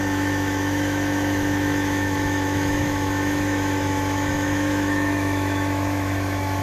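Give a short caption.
A 40 hp outboard motor runs at a steady, constant speed, driving a speedboat along while trolling. It is a loud, even drone that neither rises nor falls.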